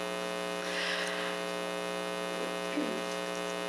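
Steady electrical mains hum in the sound system, a buzz with many evenly spaced overtones, with a brief soft hiss about a second in.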